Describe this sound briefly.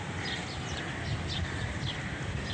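Small blade cutting through woody plant stems, a few faint clicks and crunches, with small birds chirping in the background.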